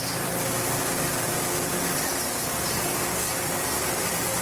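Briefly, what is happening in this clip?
A powered-up OKK HM100S horizontal machining center running.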